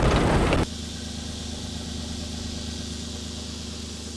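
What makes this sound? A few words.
UTV engine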